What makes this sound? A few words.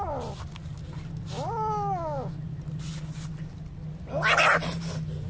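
kitten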